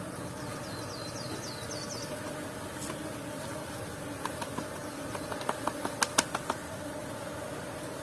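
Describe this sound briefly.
Honeybee colony buzzing as a steady low hum around its opened, freshly cut comb.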